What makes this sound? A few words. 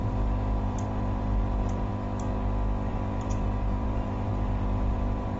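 mouse click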